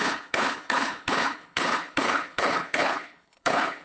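Repeated sharp taps knocking a bamboo mitered dovetail joint together as it is seated, each knock ringing briefly, about two or three a second with a short pause near the end.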